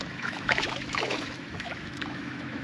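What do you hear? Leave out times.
Fish splashing and swirling at the water surface beside a small boat, in several irregular bursts, as they snatch floating bits of bread. A steady low hum runs underneath.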